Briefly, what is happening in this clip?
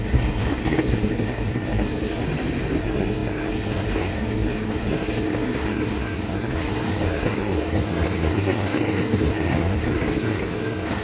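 Freight train of tank cars, covered hoppers and boxcars rolling past close by: a steady rumble of steel wheels on rail with clicking over the rail joints.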